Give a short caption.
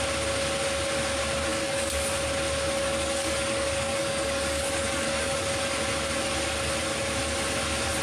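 A fan running steadily with a constant, even hum.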